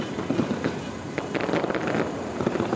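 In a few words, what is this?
fireworks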